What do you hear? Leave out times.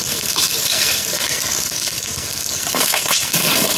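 A perforated metal ladle scraping and knocking as it spreads burning wood and embers across the metal lid of a biryani pot for dum cooking.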